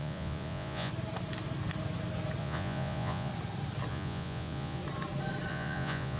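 Thin clear plastic cup clicking and crackling in irregular sharp ticks as a baby macaque handles it and knocks it about, over a steady low rumble.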